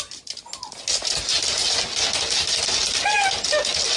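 Chihuahua's claws clicking and scrabbling fast on a hardwood floor as it strains forward, with a few short high-pitched cries near the end.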